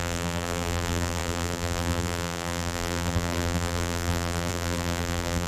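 Waterfall rushing, a steady roar of falling water with a deep rumble beneath.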